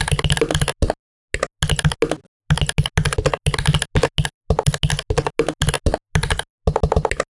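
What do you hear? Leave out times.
Computer keyboard typing, quiet, in quick runs of keystrokes broken by short pauses.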